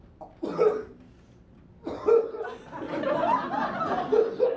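Theatre audience laughing: a short burst about a second in, then sustained laughter from about two seconds in.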